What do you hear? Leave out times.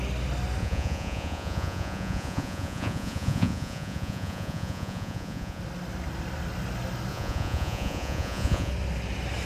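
Heavy diesel engine of earthmoving machinery working under load, swelling and easing in two long cycles.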